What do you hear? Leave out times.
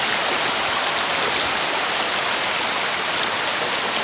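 Shallow river rapids rushing steadily over rocks.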